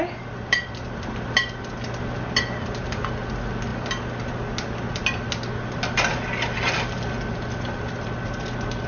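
A slotted spatula scraping and tapping against a nonstick frying pan and a ceramic plate as fried eggs are pushed out of the pan, with oil sizzling faintly. Sharp taps come about once a second at first, with a short squeak near the start, all over a steady hum.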